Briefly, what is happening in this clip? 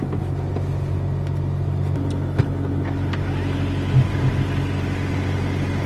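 Mercedes-Benz car engine idling steadily just after a push-button start, heard from inside the cabin, with a couple of light clicks.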